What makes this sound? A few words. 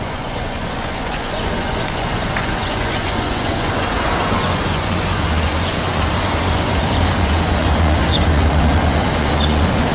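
outdoor ambience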